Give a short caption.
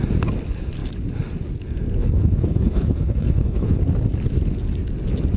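Wind buffeting a point-of-view camera's microphone while riding fast downhill through deep powder: a steady low rush with no distinct events.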